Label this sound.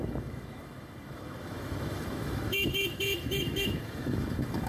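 vehicle horn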